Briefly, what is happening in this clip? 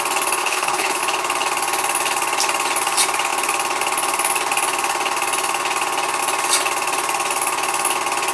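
Film projector running: a steady mechanical whir with an even hum and a few faint clicks.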